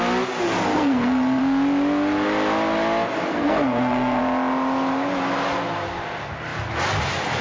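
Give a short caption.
Porsche 911 rally cars' flat-six engines revving hard, pitch climbing and dropping through gear changes as the cars accelerate out of hairpins and pass one after another.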